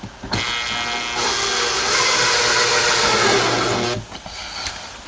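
Cordless drill driving a screw through a table pedestal's metal floor flange into the floor: one steady run of about three and a half seconds that stops abruptly.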